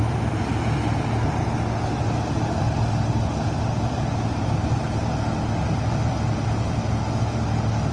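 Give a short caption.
Zoomlion combine harvester running steadily as it cuts paddy, a loud, even engine and machinery drone.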